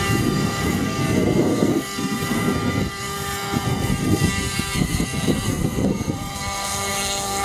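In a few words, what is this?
model airplane engine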